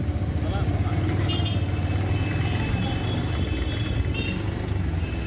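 Motorcycle engine running steadily at a crawl in slow, crowded street traffic, with a low rumble and faint voices of people around.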